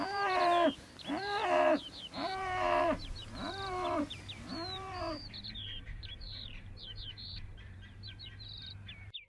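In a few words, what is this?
livestock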